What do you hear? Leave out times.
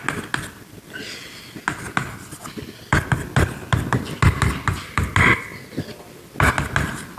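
Writing on a board by hand: irregular light taps and short scratching strokes as an equation is written out.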